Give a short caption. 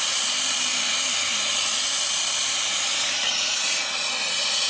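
Brazing torch flame running steadily and loudly while heating a copper refrigerant line joint.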